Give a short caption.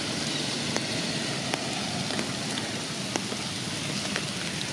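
Steady rain falling on forest foliage: a continuous hiss with scattered raindrops ticking sharply on nearby leaves and branches.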